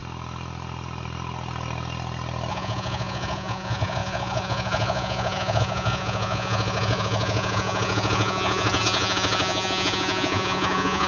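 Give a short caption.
Four-wheel-drive diesel tractor engine running steadily under load while dragging a land leveler through dry soil.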